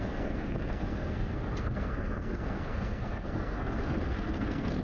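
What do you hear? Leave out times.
Steady rush of wind on the microphone mixed with the riding noise of an e-bike going downhill.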